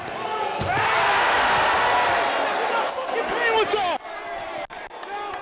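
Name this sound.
crowd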